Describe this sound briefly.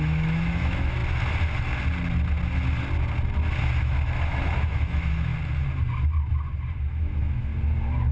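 Car engine accelerating hard and easing off again and again during an autocross run.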